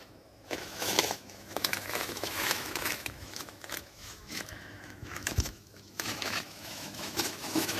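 Leaves and undergrowth rustling and crackling in irregular bursts as someone pushes through dense brush, starting about half a second in.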